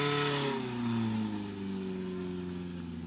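Portable fire pump engine running at high revs, then slowing with a falling pitch about half a second in and settling to a lower, steady run as it is throttled back at the end of the fire attack.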